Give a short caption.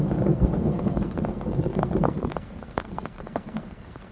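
Rolling thunder from a thunderstorm, rumbling in several long swells.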